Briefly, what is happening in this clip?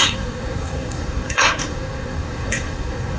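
Knife and fork clicking and scraping against a plate as food is cut: a handful of short, irregular clicks.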